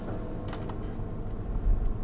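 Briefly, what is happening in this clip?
Cabin sound of an Isuzu Erga city bus with a 4HK1 inline-four turbodiesel and automatic gearbox.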